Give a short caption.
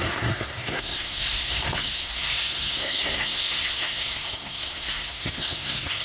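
Pigs feeding.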